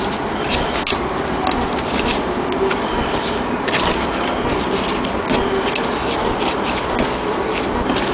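Scattered light clicks and taps from hands handling a vintage Willcox & Gibbs sewing machine and a piece of cloth, at irregular intervals with no steady rhythm. The sharpest click comes about a second in.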